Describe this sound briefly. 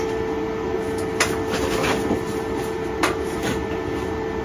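TIG welding set humming steadily.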